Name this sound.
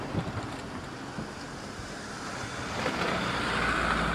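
tow truck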